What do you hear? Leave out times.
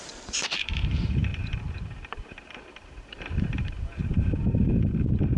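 Wind buffeting the microphone.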